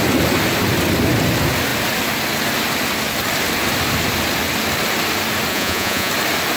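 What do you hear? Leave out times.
Heavy rain pouring onto pavement and foliage, a steady hiss throughout.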